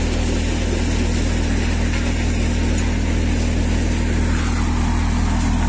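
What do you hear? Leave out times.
Tractor engine driving a four-fan maize thresher through its PTO, running steadily under load as the machine shells maize and blows out husk. The drone is even throughout.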